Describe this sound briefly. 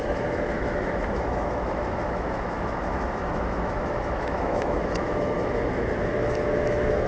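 AEM-7 electric locomotive standing at the platform, its cooling blowers and transformer running with a steady hum and a constant tone over a low rumble.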